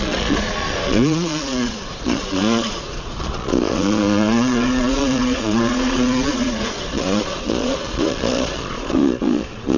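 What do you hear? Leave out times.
Husqvarna two-stroke motocross bike ridden hard.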